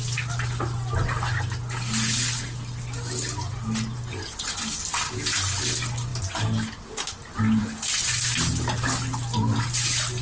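Water poured from a plastic dipper splashing over a person bathing, in about four pours a few seconds apart, over a low steady hum.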